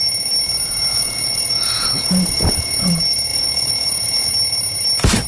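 An alarm clock ringing, a steady high-pitched ring that stops with a sharp click about five seconds in.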